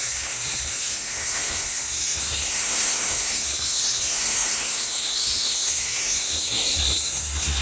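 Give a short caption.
Steam jet from a diesel-heated steam cleaner's gun hissing steadily, getting brighter and duller as the jet plays over the surface, over a low steady hum.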